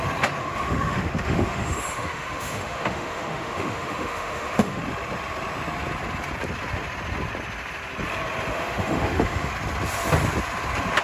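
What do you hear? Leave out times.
International Acco side-loader garbage truck running close by as it pulls up and works its automated lifting arm, with a steady whine through most of it. Several loud clunks and bursts of noise stand out over the engine.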